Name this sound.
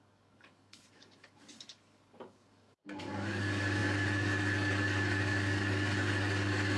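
lathe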